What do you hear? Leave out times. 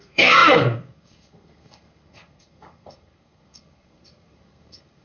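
A person coughing.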